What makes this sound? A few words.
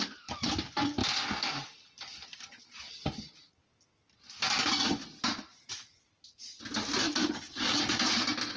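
shop vac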